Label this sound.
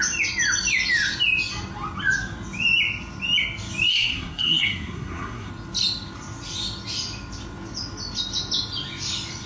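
songbird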